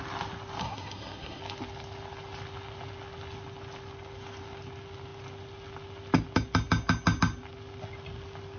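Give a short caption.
A plastic rice paddle stirs and scrapes rice in an electric rice cooker's pot over a steady low hum.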